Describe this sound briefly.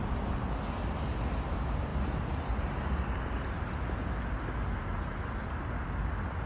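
Footsteps on stone paving over a steady low outdoor rumble and hiss.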